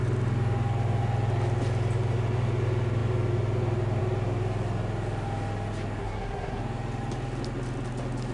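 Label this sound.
motor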